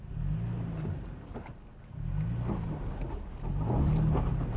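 2022 Toyota Tacoma Trail Edition's V6 revving in three surges as the truck crawls up a rocky slope in 4-low, with the last surge about four seconds in the loudest. Stones crunch under the tyres, and a rear wheel spins in the loose dirt without the rear locker engaged.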